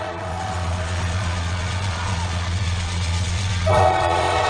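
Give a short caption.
Horn of a Norfolk Southern AC44C6M diesel locomotive sounding four blasts, long, short, long, short, over the low rumble of the slow-rolling freight train's diesel engines.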